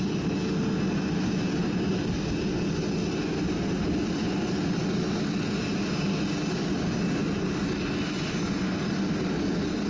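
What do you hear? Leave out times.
Jet noise from an Airbus A330-900neo airliner during pushback: a steady, loud rumble with a faint high whine over it, unchanging throughout.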